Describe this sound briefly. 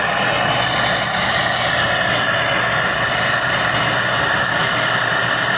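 Gas brazing torch burning steadily with a constant hissing roar, its flame playing on a copper refrigerant tube joint to braze it.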